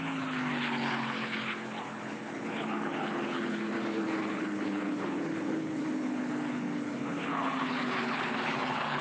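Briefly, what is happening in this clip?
NASCAR stock car V8 engines running at speed.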